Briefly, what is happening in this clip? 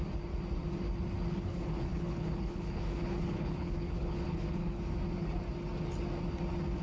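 Airliner cabin noise while taxiing: a steady engine drone over a heavy low rumble, with a constant hum.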